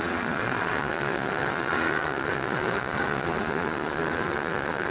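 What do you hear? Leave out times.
Steady motorway traffic noise.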